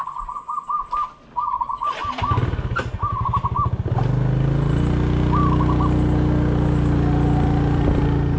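A motorcycle engine starts about one and a half seconds in, runs unevenly at first, then settles into a steady idle. Before and during the start, a bird calls in short runs of quick repeated notes.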